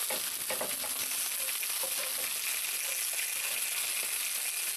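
Steady sizzling from marinated chicken breasts on a ridged grill pan and garlic fried rice in a skillet, with a wooden spatula scraping and tapping the pan as the rice is stirred.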